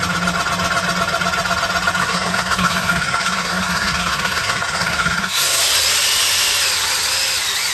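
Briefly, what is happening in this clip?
Wood lathe spinning an ash platter while a scraper cuts its bare centre: a steady motor hum under a rough scraping noise.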